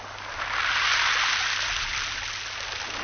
Sea Water on pebbles
Close-up recording of the peculiar sound made by water washing the pebbles on the beach of Etrétat (Northern France).
sea, beach, pebbles, water, seashore, field-recording